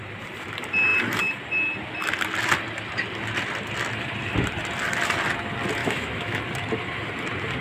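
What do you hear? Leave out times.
Plastic bag crinkling and cardboard box rustling as a boxed car AC blower motor is unpacked by hand, with irregular clicks and bursts of rustle.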